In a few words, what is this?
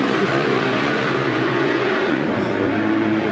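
vehicle engine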